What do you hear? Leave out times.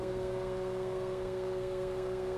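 Steady hiss and hum of a radio receiver picking up no signal: an even static hiss with a few fixed droning tones, unchanging throughout.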